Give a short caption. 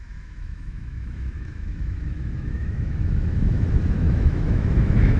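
Wind buffeting an action camera's built-in microphone on a moving motorcycle, with the engine running underneath.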